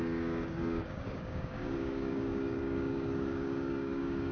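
TVS Apache RTR 200's single-cylinder engine running at high revs at highway speed, with wind rushing over the handlebar-mounted camera's microphone. The engine note breaks up briefly about a second in, then holds steady again.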